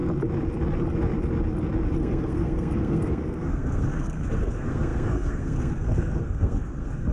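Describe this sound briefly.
Vehicle engine running steadily under a heavy low rumble on the moving camera's microphone.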